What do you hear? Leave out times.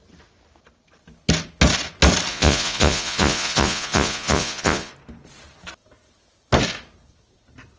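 Hammer driving galvanized ring-shank roofing nails into the finger joints of a spruce hive box.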